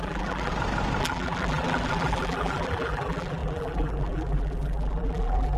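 Cat 432E backhoe loader's diesel engine running steadily, with a single sharp click about a second in.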